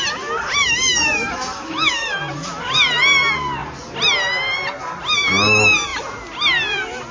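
Newborn American Bully puppies crying: a run of high-pitched, wavering cries, about one a second, some overlapping.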